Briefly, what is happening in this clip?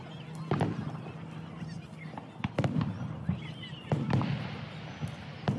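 Aerial firework shells bursting: about six sharp bangs, a couple of them in quick pairs.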